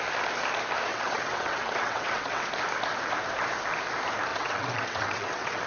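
A roomful of people applauding, starting abruptly and holding steady.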